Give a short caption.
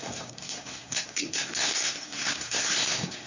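Wrapping paper rustling and tearing as a gift is unwrapped by hand, in several short bursts.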